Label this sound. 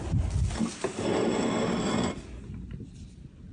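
scraping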